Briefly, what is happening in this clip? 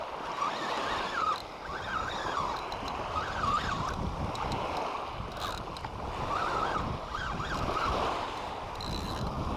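Small waves washing on a sandy shoreline.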